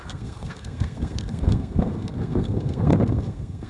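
Wind buffeting the camera microphone: an uneven, gusty rumble that swells through the middle and eases near the end, with faint scattered clicks and taps over it.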